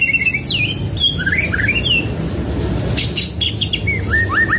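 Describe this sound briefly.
A white-rumped shama singing: a string of varied whistled phrases and chirps.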